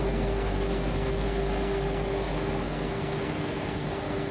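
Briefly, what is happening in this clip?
Pellet production line running: the pellet mill and the vibrating screen under it give a steady, loud machinery drone with a constant hum.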